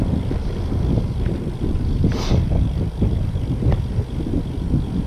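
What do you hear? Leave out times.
Wind buffeting the microphone of a camera on a moving bicycle: a loud, unsteady low rush.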